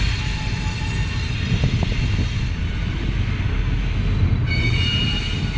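Double-stack container freight cars rolling past with wheels squealing, over a low rumble. The squeal is a set of thin high-pitched tones that grows stronger about four and a half seconds in.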